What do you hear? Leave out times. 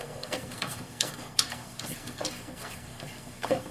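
Irregular clicks, taps and scrapes of hard plastic and metal as a toilet tank's plastic fill valve fittings are handled and worked on with a wrench under the tank.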